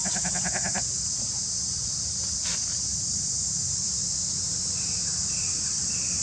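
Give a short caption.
Steady high-pitched drone of insects.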